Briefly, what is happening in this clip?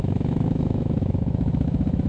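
Yamaha Raptor 700 ATV engine, a single-cylinder four-stroke, running hard as the quad rides a dirt trail.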